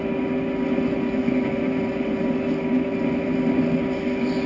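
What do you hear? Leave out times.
Geared metal lathe running steadily while a boring bar cuts the inside of a part in the chuck, with a steady gear whine.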